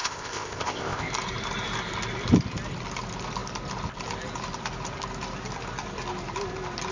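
Horses' hooves clip-clopping on a paved street as a line of riders passes, many irregular hoofbeats overlapping. A single low thump stands out about two and a half seconds in.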